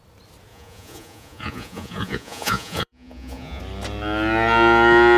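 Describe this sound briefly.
A series of short farm sound clips cut together.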